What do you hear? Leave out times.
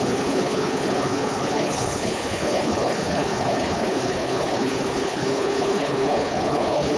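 Inside a NABI 31-LFW transit bus: the Cummins L Gas natural-gas engine and ZF automatic transmission running steadily under the road and cabin noise.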